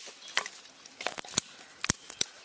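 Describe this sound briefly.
Dry sticks being laid across stones and gravel to build a fire: a string of sharp, irregular wooden clicks and knocks.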